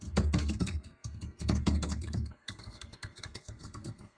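Fast typing on a computer keyboard: quick runs of clicking keystrokes with a low thudding under the busiest runs, stopping shortly before the end.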